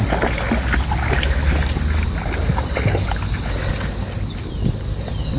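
Several dogs wading and splashing in shallow pond water, with a run of irregular splashes as their legs churn the water at the edge.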